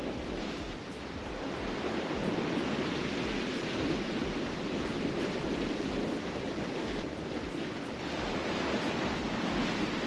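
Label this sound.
ocean waves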